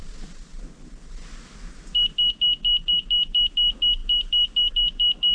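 KKMOON electromagnetic field meter's alarm beeper starting about one and a half seconds in, with rapid high-pitched beeps at about six a second. It is the meter's warning for a high magnetic-field reading.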